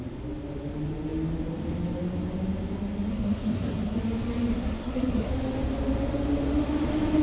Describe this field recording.
Saturday morning, almost no one on the platform, only trains, announcements and pigeons, iPhone 11 Sennheiser Ambeo Smart